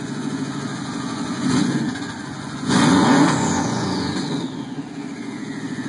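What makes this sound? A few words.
car engine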